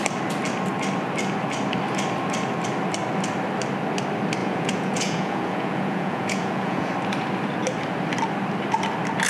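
Hand tools working inside the open gear headstock of a Monarch lathe, making a string of light clicks and ticks, about two or three a second, with a louder cluster near the end. A steady hum runs underneath.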